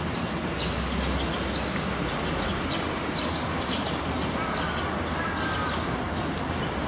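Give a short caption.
Small birds chirping in short, scattered calls over a steady low rumble of distant city noise.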